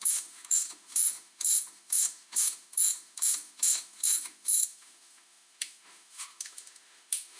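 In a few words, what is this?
ratchet wrench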